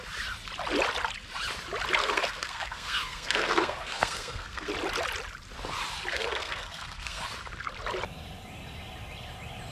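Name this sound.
wading footsteps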